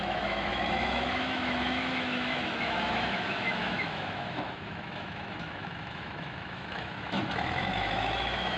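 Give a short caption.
Bull HD76 backhoe loader's diesel engine and hydraulics working under load, with a steady whine.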